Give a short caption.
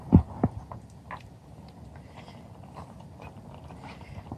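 Metal ladle knocking against a steel cooking pan as mutton karahi is stirred.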